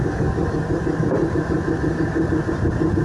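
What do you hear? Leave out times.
DEMU passenger train rolling slowly past, its diesel power car engine running with a fast, even pulse that grows louder as the power car draws level.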